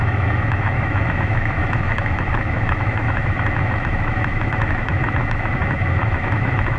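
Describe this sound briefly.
Motorcycle engine running steadily under way.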